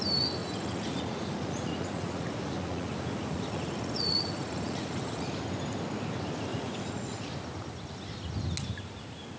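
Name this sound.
bird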